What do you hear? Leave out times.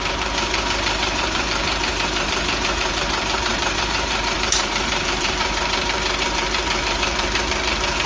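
A light crane truck's diesel engine running steadily to drive its hydraulic crane as it lifts a truck engine hung on a chain.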